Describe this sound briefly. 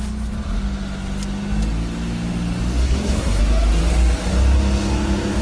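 The Daihatsu Midget II kei truck's small 660 cc three-cylinder engine running while the truck is driven, its pitch rising and falling with the throttle over a deep rumble.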